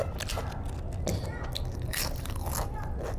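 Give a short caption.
Close-up eating sounds: chewing, with many irregular sharp crunches from crisp papad, mixed with mouthfuls of rice and curry.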